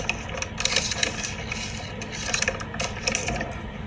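Tao Kae Noi Big Sheet crispy seaweed crackling and crunching as it is broken and bitten: an irregular string of sharp, dry crackles.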